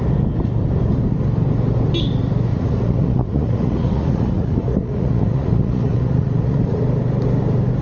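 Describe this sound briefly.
Motorcycle engine running steadily at riding speed, a continuous low drone with road noise from passing traffic.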